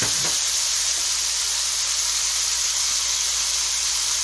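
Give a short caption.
Mackerel fillets and soy sauce marinade sizzling in a hot stainless steel frying pan as the marinade is spooned over the fish: a steady high hiss.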